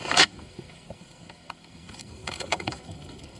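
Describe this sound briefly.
Handling noises aboard a kayak as a freshly caught bass and gear are dealt with.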